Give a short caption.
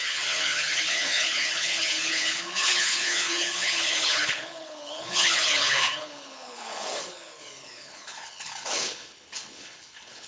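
Electric hand planer running as it cuts along a wooden board.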